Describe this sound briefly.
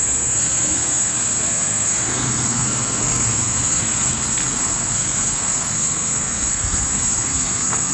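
Insects chirring in a steady high-pitched drone.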